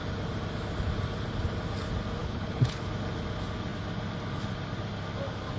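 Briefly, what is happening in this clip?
Steady hum of an idling engine running throughout.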